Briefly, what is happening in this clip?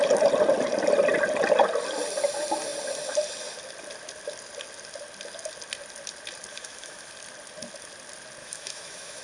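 A scuba diver's breathing through a regulator underwater.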